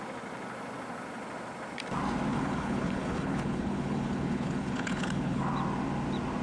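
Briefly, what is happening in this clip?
A vehicle engine idling steadily: a low, even hum.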